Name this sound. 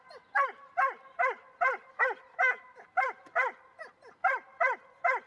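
dog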